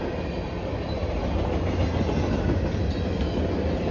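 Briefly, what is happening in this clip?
Freight cars of a CSX train, mostly covered hoppers, rolling past close by: a continuous rumble of steel wheels on the rails, with clacks as the wheels cross the rail joints.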